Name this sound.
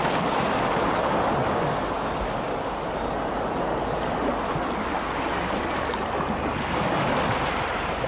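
sea waves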